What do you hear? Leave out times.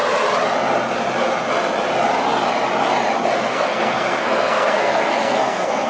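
Handheld gas torch burning with a steady hiss as it is played over wet poured acrylic paint to bring up the cells.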